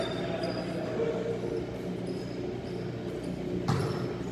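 Steady low hum and echoing hall noise on an indoor basketball court, with a single basketball bounce about three and a half seconds in and a few faint, short high squeaks.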